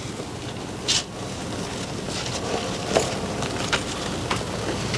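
Paper pages of a brochure being handled and turned: a brief rustle about a second in and a few soft clicks, over a steady background hiss.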